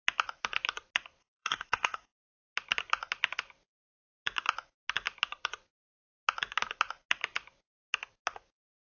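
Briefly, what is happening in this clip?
Typing on a mechanical keyboard.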